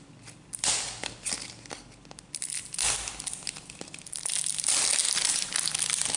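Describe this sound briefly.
Thin printed plastic wrapper being crinkled, torn and peeled off a plastic surprise egg by hand. The crinkling comes in fits and starts.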